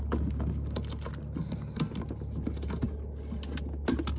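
Plastic bucket handle and snap-on lid clattering in a run of small clicks and rattles, then the lid pops off with a sharp snap about four seconds in.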